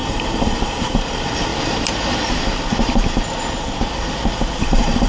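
Trail motorcycle ridden over a rough, stony dirt track: irregular knocks and rattles as the bike jolts over stones and ruts, with one sharp click about one and a half seconds in.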